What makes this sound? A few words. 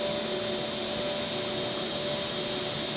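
ambient hum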